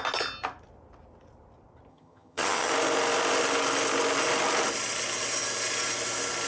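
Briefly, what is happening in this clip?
A thin steel mounting plate clinks as it is handled.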